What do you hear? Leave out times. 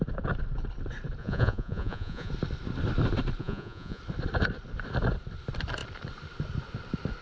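Seawater splashing and rushing against a stand-up paddleboard under paddle strokes, with wind on the microphone.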